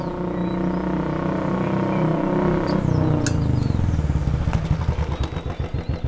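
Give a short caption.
Royal Enfield single-cylinder motorcycle approaching and growing steadily louder.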